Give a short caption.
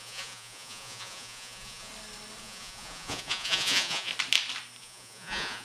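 A tote of fodder mats being lowered on a rope and pulley.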